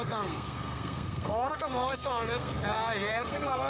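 A man talking over the steady low rumble of a moving motorcycle, with wind on the microphone.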